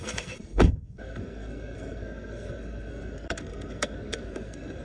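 A car door shuts with a loud thud just before a second in. Then comes the steady low hum of the car's cabin, with a few small clicks near the end.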